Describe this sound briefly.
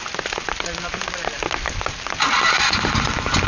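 An Isuzu ten-wheel truck's diesel engine revs up quickly and is held at steady high revs as the loaded truck tries to pull out of the mud.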